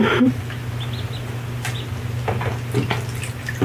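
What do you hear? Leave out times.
Mallard ducklings paddling and dabbling in shallow bathtub water: small splashes and drip-like plinks throughout.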